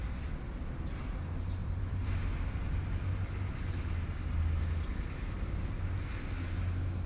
In the small square, Under the tree, Road construction noise, Traffic Sound, Hot weather, Birds